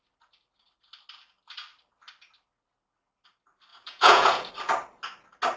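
Sheet-metal side panel of a Dell Vostro desktop tower being unlatched and slid off the case: a few light clicks, then a loud scraping clatter a little after three and a half seconds in and two more sharp knocks near the end.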